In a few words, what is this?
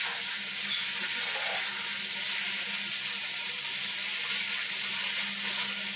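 frying food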